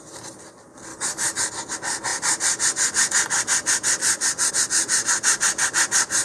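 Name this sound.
sandpaper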